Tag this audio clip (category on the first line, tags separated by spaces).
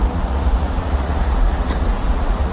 Soundscapes > Nature
nature Dendrophone data-to-sound modified-soundscape phenological-recording field-recording raspberry-pi sound-installation soundscape artistic-intervention